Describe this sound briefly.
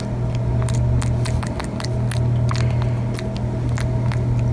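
Young long-tailed (java) macaque mouthing and licking its fingers close up.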